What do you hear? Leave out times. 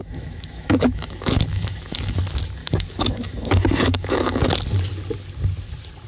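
Laser dinghy's hull slapping through choppy waves, with irregular splashes of spray hitting the boat and camera, over a steady low rumble of wind buffeting the microphone.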